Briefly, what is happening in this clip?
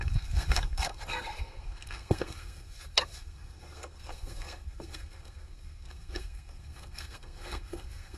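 Hand-tool work on a pickup truck's brake and power-steering line fittings: scattered metal clinks, taps and scrapes.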